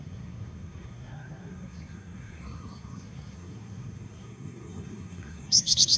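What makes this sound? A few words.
flycatcher-shrike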